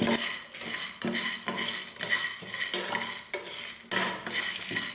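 Spatula scraping and tapping around a small nonstick pan in irregular strokes, stirring chana dal, urad dal and dried red chillies as they dry-roast.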